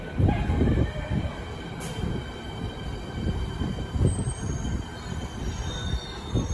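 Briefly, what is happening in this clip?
Beijing Subway Line 5 train rumbling into the station behind the platform screen doors.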